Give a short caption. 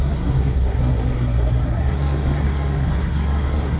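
Motorcycle engine running steadily at moderate road speed, with wind and road noise heard from the rider's seat.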